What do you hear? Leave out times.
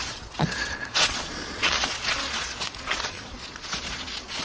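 Footsteps on dry bamboo leaf litter, quiet and irregular.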